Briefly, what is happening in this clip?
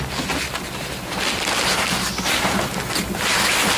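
Deflated Klim Atlas avalanche airbag's fabric rustling irregularly as it is folded in by hand.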